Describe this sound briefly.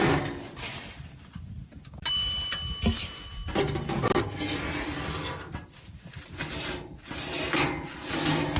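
Stainless steel camp oven's rack and door clattering as bread buns are set in: several short metal knocks.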